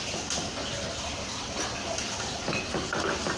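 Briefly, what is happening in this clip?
A brush scrubbing over the stainless-steel body and chute of an espresso grinder while it is switched off: a light scratchy rustle with scattered small clicks and taps.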